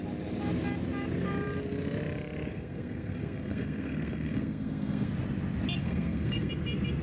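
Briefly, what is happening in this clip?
A convoy of motor vehicles driving past, engines rising in pitch several times as they accelerate, with short horn toots now and then.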